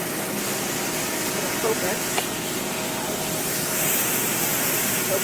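Water jets in a tunnel car wash spraying onto a car body, a steady hiss that grows louder about three and a half seconds in.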